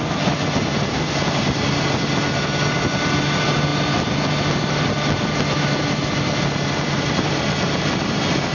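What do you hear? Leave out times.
Motorcycle engine running under way, heard from on the bike with wind rushing over the microphone.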